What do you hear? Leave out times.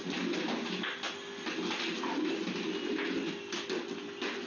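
Quad roller skate wheels rolling on a tiled floor: a steady rumble, with frequent clicks and knocks as the skates cross the floor and the skater turns.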